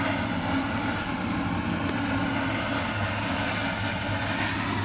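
A steady mechanical drone with a low hum: an engine running at an even speed, holding constant with no revving.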